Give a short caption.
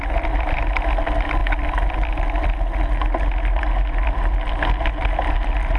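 Bicycle riding over a gravel track: wind rumbling steadily on the microphone, over the crunch and rattle of tyres rolling on gravel.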